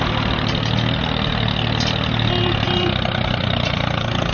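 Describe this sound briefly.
Tractor engine running steadily, with no change in pace.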